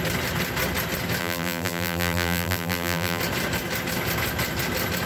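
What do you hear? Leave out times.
Automatic wire-coiling ring machine running steadily, coiling and cutting steel wire into 10 mm chainmail rings with a fast, even mechanical clatter.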